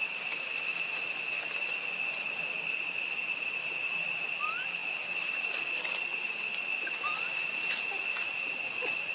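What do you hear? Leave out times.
Steady, high-pitched insect drone, two pitches held without a break.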